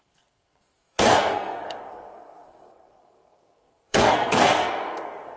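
Three rifle shots from an AR-15-style rifle: one single shot about half a second in, then two in quick succession near the end. Each shot is followed by a long echo fading away over about two seconds.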